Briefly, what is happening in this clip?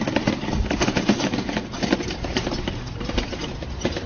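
Plastic garden cart rattling and clattering on dirt as goats climb on it and push it about, with scattered sharp knocks.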